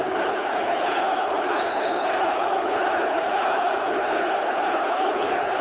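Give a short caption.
Large basketball-arena crowd chanting and shouting in a steady, unbroken din.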